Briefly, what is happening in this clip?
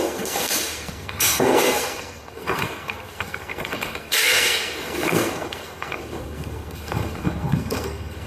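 Hand working inside an electrical box set in drywall: scraping and knocking of wires and box against the wall.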